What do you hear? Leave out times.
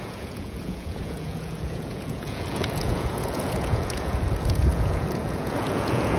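Shallow surf washing up over wet sand and draining back.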